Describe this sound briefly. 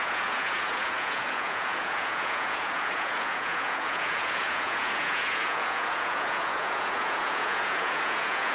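Ducati 848's L-twin engine running hard at speed, heard under a steady rush of wind noise. The engine note rises and falls faintly as the revs change.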